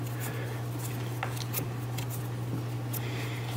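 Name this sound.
hex key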